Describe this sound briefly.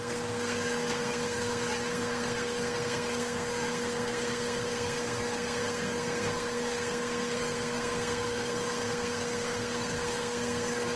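Steady motor hum of kitchen machinery running, an even drone with a constant low tone.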